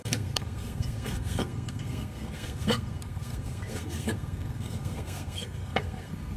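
Meat cleaver chopping pork on a wooden chopping board: irregular sharp knocks of the blade through meat into the board, over a steady low rumble.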